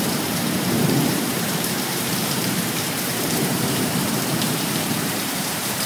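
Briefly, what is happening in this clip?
Thunderstorm: steady rain with thunder rumbling low underneath.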